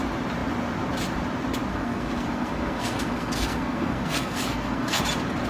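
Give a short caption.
Trampoline bed and springs thumping and creaking under a person bouncing and flipping, with sharp knocks from the landings.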